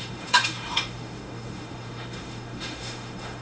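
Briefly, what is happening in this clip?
A metal spoon clinking and scraping against glass dishes while macaroni and cheese is spooned from a glass baking dish into a glass pumpkin-shaped bowl. There are a few sharp clinks.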